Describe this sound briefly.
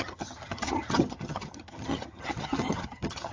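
Pugs panting and scuffling while they play on a wooden deck, their claws clicking on the boards.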